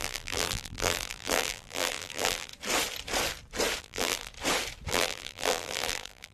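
A mass of snail shells rattling and grinding together in rhythmic strokes, about two a second.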